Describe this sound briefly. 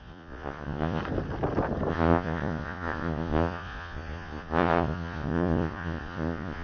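Mountain bike rattling and clattering over a rocky trail at speed, with wind buffeting the camera microphone and irregular knocks from the wheels striking rocks.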